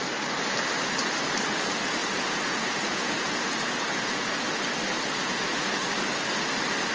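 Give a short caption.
Heavy rain mixed with small hail falling steadily, pattering on parked cars and wet pavement, with an even, unbroken hiss.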